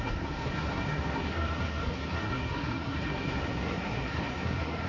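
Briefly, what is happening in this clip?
Freight train cars rolling past: a steady rumble of steel wheels on rail, with several steady high-pitched tones ringing over it.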